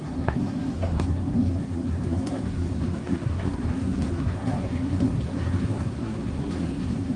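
A steady low hum, with scattered light clicks and wet squishing from chopsticks working seasoned, breadcrumbed raw chicken in a metal bowl.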